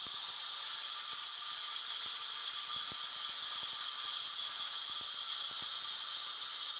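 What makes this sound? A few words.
power saw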